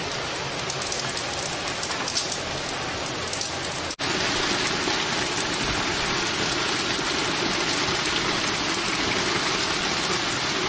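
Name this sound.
rain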